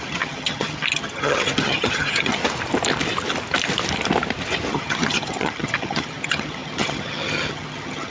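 A person chewing a mouthful of rice and boiled chicken, eaten by hand: faint, irregular wet clicks and chewing sounds.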